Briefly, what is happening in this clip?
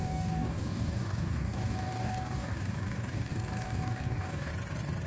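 Diesel-hauled passenger train passing at close range.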